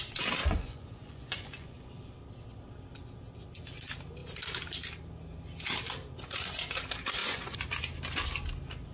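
Paper butter wrappers being peeled off and crinkled, heard as short, irregular rustles and tears with a few light knocks, most of them in the second half.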